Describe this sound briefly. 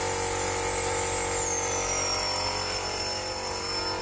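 Shrink-wrap packaging machine (L-type film cutter-sealer) running: a steady mechanical hum with several held tones and a high whine.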